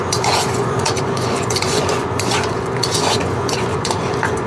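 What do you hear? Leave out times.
Metal tongs turning sauce-coated chicken drumsticks in a plastic bowl.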